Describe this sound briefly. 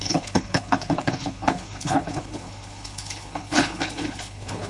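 JCB 3DX backhoe loader's diesel engine running steadily while its backhoe bucket digs into rocky soil.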